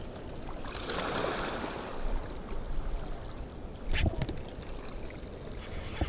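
Steady rush of river water below a spillway, swelling louder about half a second in. A sharp knock cuts through about four seconds in, and a few light knocks follow near the end.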